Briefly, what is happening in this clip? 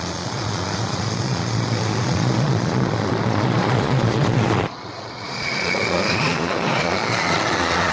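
Vought F-8 Crusader jet engines (Pratt & Whitney J57 turbojets) running at high power on a carrier flight deck, loud and steady.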